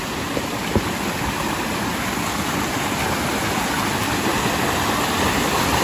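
Small forest stream running over rocks, growing louder as it is approached, with a single sharp knock about a second in.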